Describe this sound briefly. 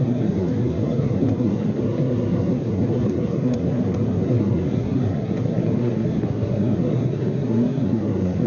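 Steady cabin noise of an Airbus A320-family jet airliner, a loud engine-and-airflow rumble heard through the cabin during the descent towards landing.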